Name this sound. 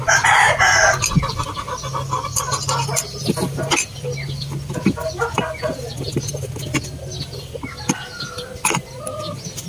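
metal parts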